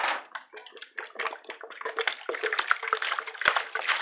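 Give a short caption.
Water poured from an upturned plastic bottle splashing into a dog's water bowl.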